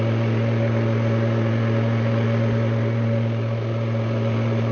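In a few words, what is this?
fan motor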